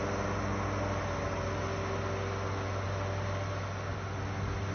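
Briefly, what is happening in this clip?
Lawn mower engine running steadily while mowing.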